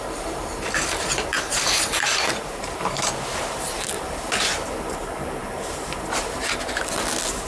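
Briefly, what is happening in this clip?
Desk-work sounds: a pencil tapping and scratching on paper and book pages rustling, scattered irregularly.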